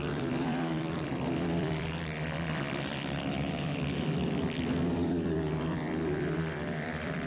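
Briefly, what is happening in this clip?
230cc four-stroke dirt bike engines revving on a dirt track. The pitch keeps rising and falling as the riders open and close the throttle.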